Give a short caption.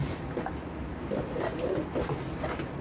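Packaging being handled: a plastic bag rustling and a cardboard tool box being turned over and its flaps opened, in irregular bursts of crinkling with sharp clicks and taps.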